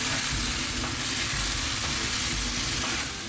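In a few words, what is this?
frying pan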